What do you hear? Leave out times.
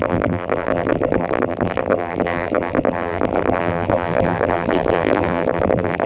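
Aerial fireworks bursting overhead.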